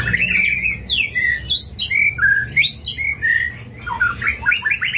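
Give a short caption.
White-rumped shama (murai batu) singing in its cage: a fast, varied run of whistles, chirps and sweeping notes.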